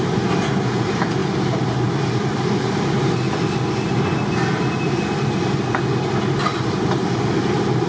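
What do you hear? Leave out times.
Steady low rumbling drone with a few faint clinks.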